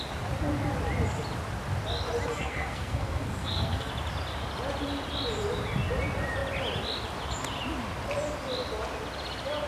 Kornik, arboretum at the castle - at the path through arboretum
bells from a nearby church. a faint shreds of megaphone voice carried by the wind from a great distance. birds chirping away.
Kórnik, Poland, 4 May 2014